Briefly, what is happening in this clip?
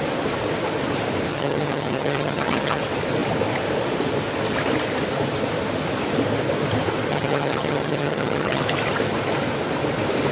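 Shallow muddy stream running with a steady rush of flowing water.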